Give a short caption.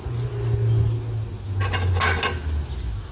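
Small dishes being handled.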